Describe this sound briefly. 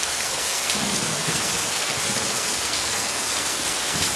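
Steady rain falling.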